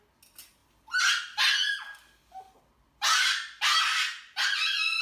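Small dog yelping in distress, about five loud high-pitched cries in quick succession starting about a second in, while held for an injection.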